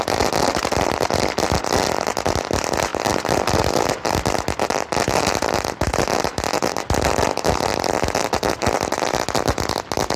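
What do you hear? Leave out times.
A Cock brand 10,000-cracker firecracker string going off on the ground in a continuous, dense run of rapid bangs.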